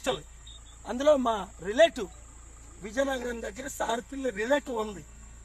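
A steady, high-pitched chorus of crickets under a man talking in short bursts.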